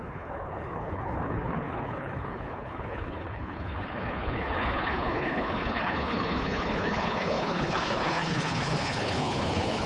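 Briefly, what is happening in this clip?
Boeing 747 jetliner's four jet engines passing low overhead on landing approach.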